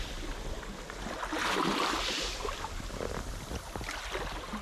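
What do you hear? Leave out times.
Small waves washing up and draining back over a gravel beach.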